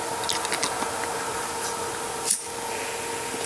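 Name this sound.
clicks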